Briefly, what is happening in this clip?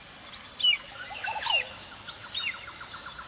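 Bird chirps over a steady high insect drone.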